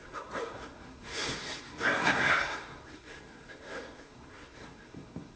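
A man breathing hard from the effort of fast shadowboxing punches, with a few sharp, noisy breaths out, the loudest about two seconds in.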